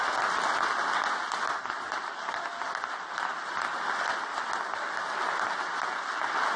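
Audience applause, a steady wash of many hands clapping, with one person's claps standing out sharply and evenly a little over two times a second.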